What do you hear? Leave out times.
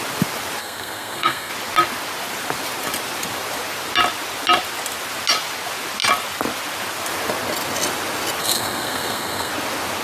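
Hand-held hammer stone striking hot iron axe stock on a stone anvil: sharp clinking blows, mostly in short runs of two or three.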